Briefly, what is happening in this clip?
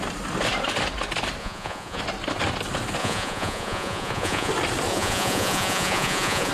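Quarter-scale model streetcar rolling on steel track. Its wheels rumble and clack over the rails.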